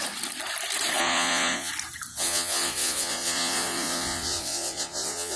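Radio-controlled model submarine's propeller running at the surface, churning and splashing the water behind it, with a brief break about two seconds in. A wavering tone rises and falls over the last two seconds.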